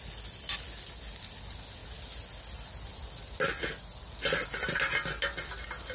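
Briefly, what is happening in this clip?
Hot dog sausages sizzling in a small frying pan on campfire embers.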